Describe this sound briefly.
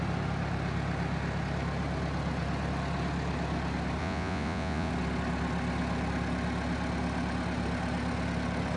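1955 Farmall Cub's four-cylinder flathead engine running steadily at idle on its first run after being swapped in.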